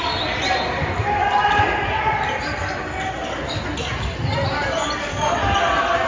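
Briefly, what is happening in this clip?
Basketball game in a large gym hall: a basketball bouncing on the hardwood court, sneakers squeaking, and players and onlookers calling out, all echoing in the hall.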